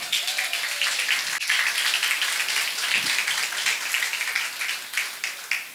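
Small audience applauding, a dense patter of clapping that thins out near the end.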